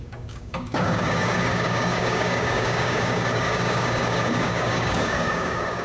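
DoAll Romi 13-5 geared-head engine lathe starting up after a few clicks: the spindle and three-jaw chuck come up to speed abruptly and run steadily with a whine from the headstock. Near the end the sound fades as the spindle coasts to a stop.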